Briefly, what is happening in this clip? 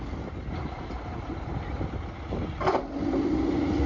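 Mack MR front-loader garbage truck with a Labrie Optimizer body running, its engine rumble overlaid by repeated metallic clanks and knocks scattered through.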